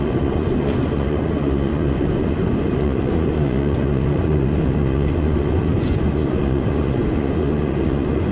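Steady low rumble of a Boeing 747-400's four engines and airframe heard inside the cabin while the jet is on the ground before take-off, with a few faint clicks.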